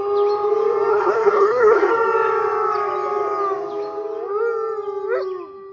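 Wolves howling in chorus: several long, overlapping howls that rise and fall in pitch, fading out near the end.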